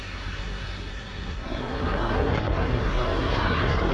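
Wind rushing over the microphone with a low rumble, growing louder about two seconds in as the motor scooter gets under way.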